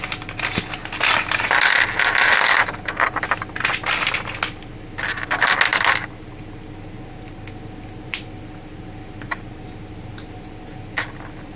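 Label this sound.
plastic wrapper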